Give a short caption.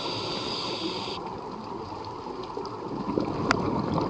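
Scuba diver breathing through a regulator underwater.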